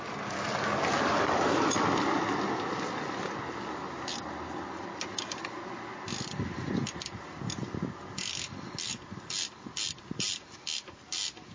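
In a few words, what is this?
ratchet wrench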